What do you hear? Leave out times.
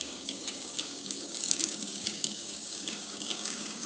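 N-scale Fleischmann model of a BB 63500 diesel locomotive running on its track: a faint steady mechanical rattle of its small electric motor and wheels, with a few sharp clicks scattered through.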